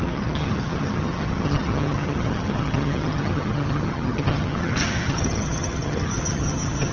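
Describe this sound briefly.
A road vehicle passing.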